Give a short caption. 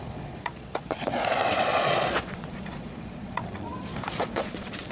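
A caged spotted wild-type cat hissing.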